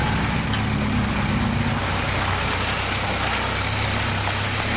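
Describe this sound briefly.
Case 1840 skid steer's four-cylinder diesel engine idling steadily.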